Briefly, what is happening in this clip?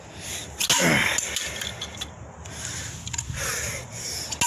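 Irregular clicks and knocks of broken plastic toilet fill-valve pieces being handled and gathered up.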